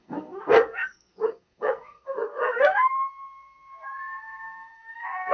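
Coyotes calling: a quick run of short barks and yips, then long steady howls from about two and a half seconds in that overlap one another, broken by another bark about a second before the end.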